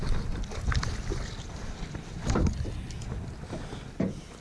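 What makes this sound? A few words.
wind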